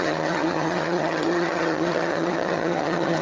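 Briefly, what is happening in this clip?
Immersion blender running on high speed, puréeing butternut squash soup in the pan.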